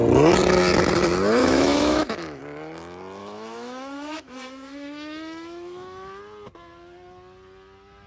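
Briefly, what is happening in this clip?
Kawasaki Ninja H2's inline-four engine on a drag run: revving hard off the line and rising in pitch through the gears as it pulls away and fades.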